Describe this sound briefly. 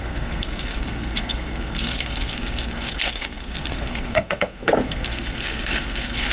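Packaging being unwrapped by hand, a small toy tightly wrapped in bubble wrap: soft crinkling and rustling.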